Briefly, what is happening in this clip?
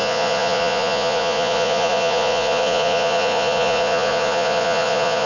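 Small electric oil-suction pump motor running steadily.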